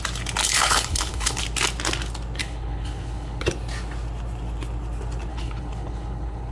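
Foil Pokémon card booster pack wrapper being crinkled and torn open: a quick run of crackles for the first two or so seconds, then only a few soft rustles and clicks.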